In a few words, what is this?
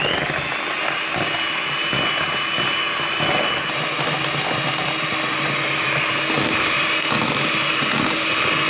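hand mixer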